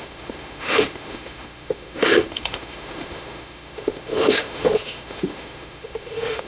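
Marker drawing lines along a steel ruler on a pine board: a few short scratching strokes, with light handling of the ruler.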